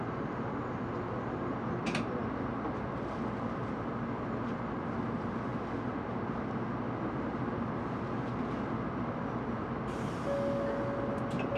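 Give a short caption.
Interior running noise of a 700 series Shinkansen car, a steady rumble and hum as the train rolls slowly along the platform and comes to a stop.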